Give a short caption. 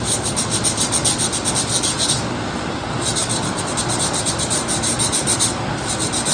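Small hand sanding block with 600-grit paper wet-sanding a clear-coat paint run on a painted motorcycle tank: quick back-and-forth scratchy strokes in four runs with short pauses between, levelling the sag in the clear coat.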